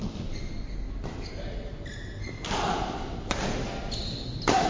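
Badminton rackets striking a shuttlecock in a rally, sharp hits about once a second that echo in the hall, with sneakers squeaking on the court floor.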